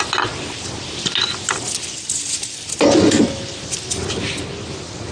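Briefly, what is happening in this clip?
Metal brake parts being handled.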